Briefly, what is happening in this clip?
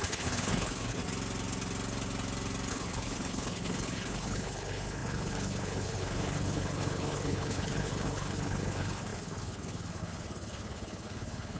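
Engine of a red tracked two-stage snowblower running steadily.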